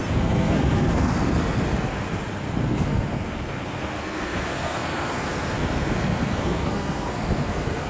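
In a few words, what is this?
jet engine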